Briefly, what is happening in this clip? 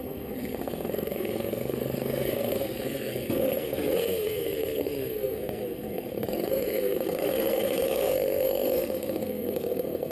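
Honda CR two-stroke dirt bike engine running at low revs as the bike rolls slowly over gravel, with a few knocks and clatters.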